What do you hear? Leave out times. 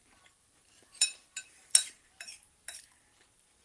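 A metal fork clinking against a plate while eating.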